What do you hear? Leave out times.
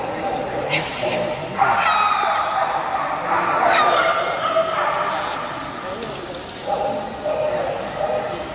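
A dog yipping and whining again and again over background talk.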